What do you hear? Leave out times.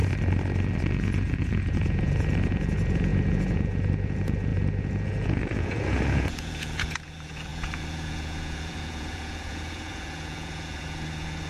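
Cessna 172's piston engine and propeller heard from inside the cabin, a loud steady drone.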